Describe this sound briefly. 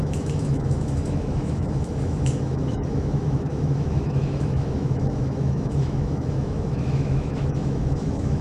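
Small airbrush air compressor running with a steady low hum, with faint light clicks as the airbrush and paint dropper are handled.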